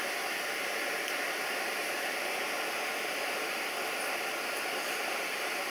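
Steady hiss of background noise with faint steady tones running through it and no distinct event, apart from a faint tick about a second in.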